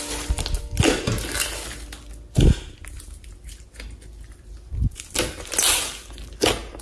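Glitter slime being squeezed, folded and stretched by hand, giving scattered wet pops and crackles as trapped air pockets burst; the loudest pop comes about two and a half seconds in.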